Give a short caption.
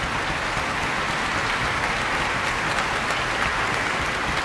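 Large concert-hall audience applauding to welcome the violin soloist onto the stage.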